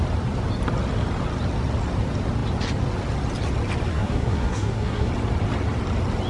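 Steady outdoor background noise with a low rumble, with a few faint, short high chirps scattered through it.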